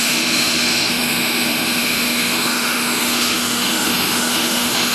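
Hand-held gas torch burning with a steady, noisy hiss as its flame heats a small steel pot of melted Cerrobend low-melting bending alloy.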